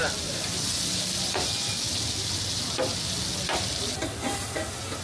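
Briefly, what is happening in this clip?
Liver frying on a large flat tawa: steady sizzling.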